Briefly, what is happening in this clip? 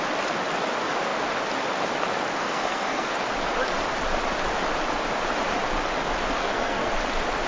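Fast-flowing mountain river rushing over rocks and riffles, a steady wash of water noise.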